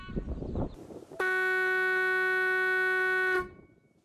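12 V electric marine horn with a stainless steel trumpet, sounding one steady blast of about two seconds. It starts about one and a half seconds in, on a single note near F-sharp, and is cut off before the end.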